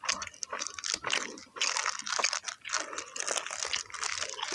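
Banana-leaf wrapper of a fermented-beef parcel being peeled open by hand: faint crinkling and crackling of the leaf with small irregular clicks.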